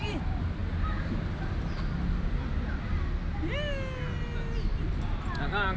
仁愛兒童公園, Banqiao Dist., New Taipei City - in the Park
in the Park, Traffic sound, Child, sound of the birds